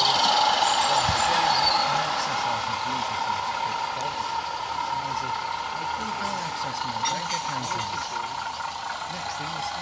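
Model garden-railway trains running on metal track: a steady ringing hum of wheels on rails that slowly fades, with a few light clicks about three-quarters of the way through.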